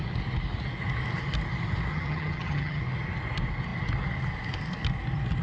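LGB G-scale garden railway train running, heard from a camera riding on it. A steady high whine from the locomotive's motor and gears sits over a low rumble, with a few light clicks as the wheels pass rail joints.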